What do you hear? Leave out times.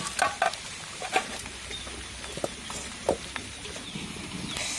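Scattered sharp clinks and knocks of a steel kadai being set down and shifted on a clay wood-fired stove, over a faint steady hiss.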